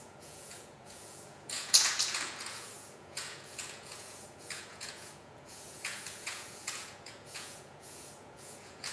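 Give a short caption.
Paint being applied to a canvas: many short, irregular hissing strokes.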